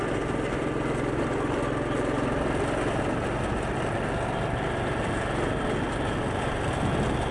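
Go-kart's small engine running steadily under throttle, heard from on board the moving kart.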